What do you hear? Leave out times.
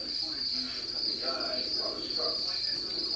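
Steady, unbroken high-pitched insect trill, like a cricket chirping continuously, over a faint lower murmur.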